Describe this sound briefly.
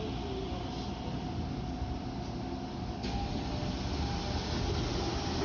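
Tokyo Metro 05 series subway car, Mitsubishi IGBT VVVF-driven, braking to a stop at a station platform with a steady running rumble.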